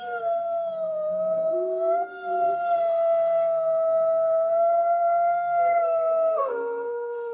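Wolf howling: one long, steady, loud howl that drops in pitch near the end, with a second, lower howl wavering beneath it.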